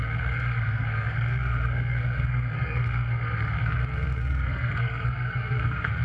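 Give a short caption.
Yamaha YXZ1000R side-by-side's three-cylinder engine running under load inside the cab, the revs rising and falling as it is driven.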